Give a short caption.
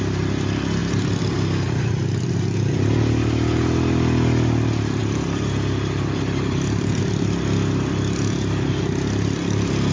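ATV (quad bike) engine running steadily while riding along a dirt trail, heard close up from the handlebars.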